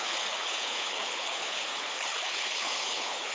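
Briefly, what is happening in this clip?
Baltic Sea surf breaking on a sandy shore.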